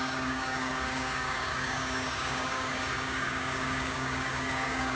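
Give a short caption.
Three-axis CNC wood lathe running, its vertical spindle cutter milling a curved profile into a wooden workpiece: a steady machine hum with the continuous noise of the cutter in the wood.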